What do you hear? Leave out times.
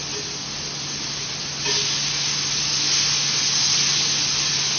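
Tabby kitten meowing in short calls.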